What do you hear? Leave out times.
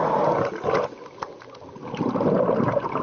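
Scuba diver breathing through a regulator underwater.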